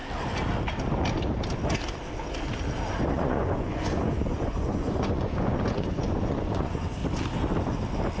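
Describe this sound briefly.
Bicycle ridden along a city street: steady wind rush on the microphone and rolling noise, with scattered clicks and rattles from the bike, and motor traffic around.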